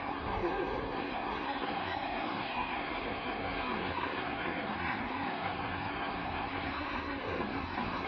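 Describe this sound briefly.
Boeing C-17 Globemaster III's four turbofan engines running steadily at high power in reverse thrust as the aircraft backs up along the runway: a loud, unbroken jet noise with several held whining tones.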